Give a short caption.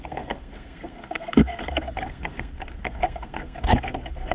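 Muffled underwater noise picked up by a camera housing on a speargun as the diver swims: a low rumble of water with irregular surges and sharp knocks against the housing.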